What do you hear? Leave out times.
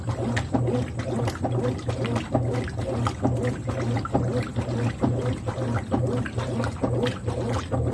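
Consul CWE13AB 13 kg top-load washing machine agitating a waterlogged blanket: a steady motor hum under regular back-and-forth churning and sloshing of water and heavy fabric.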